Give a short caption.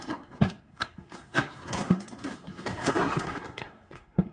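A motor scooter being wrenched, knocked over and smashed: a run of knocks, crashes and cracking plastic body panels.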